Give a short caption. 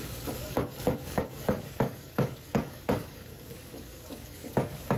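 Kitchen knife chopping a freshwater eel fillet into pieces on a cutting board: sharp knocks of the blade striking the board, in short quick runs of several strokes with pauses between.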